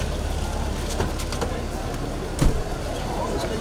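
An SUV door shutting with a single thump about two and a half seconds in, over a steady low engine hum and people talking.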